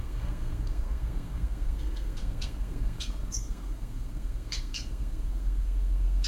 Hausrotschwanz nistet in der Isländische Straße
Der Hausrotschwanz nistet in Mauernischen und sogar auf Balkonen. Sein Ruf klingt rauh und abgehackt: Mancheiner hört ein Hik Tek Tek heraus.